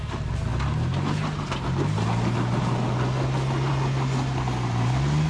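A Jeep's engine running under load on the trail. Its pitch climbs over the first two seconds, then holds a steady drone, with a short rev just before the end.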